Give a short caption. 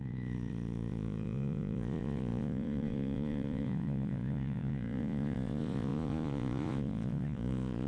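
Single-cylinder engine of a 2021 Boom Vader Grom-clone minibike, fitted with a 141 cc big-bore kit and Nibbi carburettor, running under way. Its pitch climbs and drops several times as the throttle is opened and closed.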